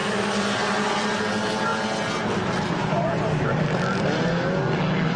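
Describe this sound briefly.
A field of small four-cylinder Hornet-class dirt track cars racing together, several engines revving up and down at once as they go through the turns.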